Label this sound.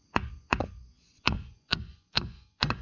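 wood knocks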